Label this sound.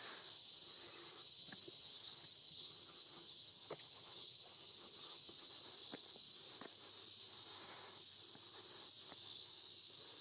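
cicadas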